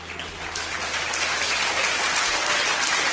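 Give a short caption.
Theatre audience applauding.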